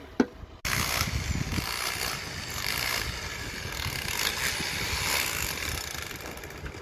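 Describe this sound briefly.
Electric demolition hammer chiselling a concrete wall.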